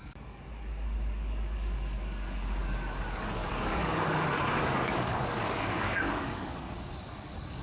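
A road vehicle passing close by on asphalt. A deep engine rumble gives way to tyre noise that swells to its loudest about four to five seconds in, with a few sharp clicks, then fades away.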